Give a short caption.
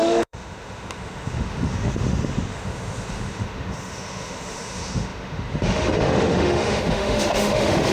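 A Transilien double-deck electric train at a station platform, heard in several short cuts.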